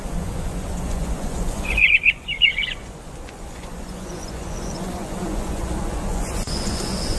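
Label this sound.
birds and insects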